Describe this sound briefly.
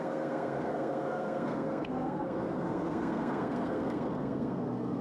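Airliner's jet engines heard from inside the cabin.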